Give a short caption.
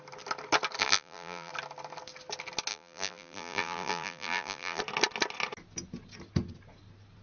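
Metal parts of an old electric drill's bottle-capping head clicking and clinking as they are handled and taken apart.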